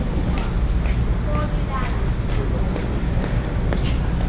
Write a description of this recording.
Walking in a small alley, Traffic Sound